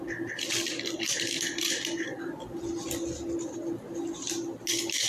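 Scissors snipping leatherleaf fern stems, with the fronds rustling, in a cluster of sharp cuts about a second in and another near the end. A steady low hum runs underneath.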